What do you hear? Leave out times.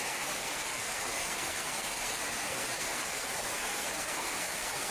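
Muddy floodwater rushing down a ravine channel in full spate after torrential rain, a steady, even rush of water.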